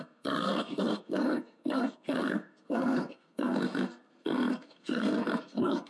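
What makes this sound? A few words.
wild boar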